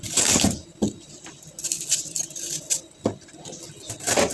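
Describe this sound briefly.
Broad kitchen knife chopping apple and carrot on a wooden cutting board.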